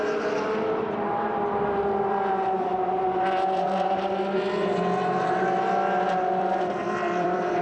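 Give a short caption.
Ferrari 360 Challenge race car's V8 engine running under sustained power, holding a steady note that sags and rises slowly in pitch.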